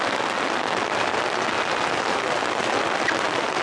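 Steady pattering hiss of light rain falling close to the microphone, with two sharp ticks a little after three seconds in.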